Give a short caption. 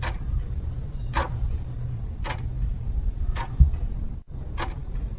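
A clock ticking steadily.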